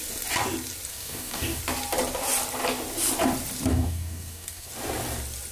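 Steel spoon stirring and scraping spice masala frying in oil in an open pressure cooker, the masala sizzling. The spoon knocks and scrapes sharply against the pot about half a second in and again around three and a half seconds in.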